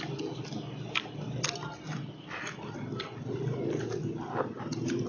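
People chewing food close to the microphone, with irregular sharp crunches and clicks as they bite into larb, sticky rice and raw vegetables, over a faint low background hum.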